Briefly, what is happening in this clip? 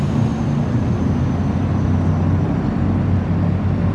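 Airbus A320-216 jet airliner with CFM56 turbofan engines passing overhead: a steady low jet roar, with a faint high whine that slowly falls in pitch.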